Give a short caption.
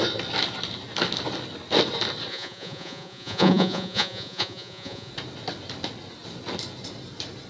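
Scattered light knocks and clatter of stage props and toys being handled.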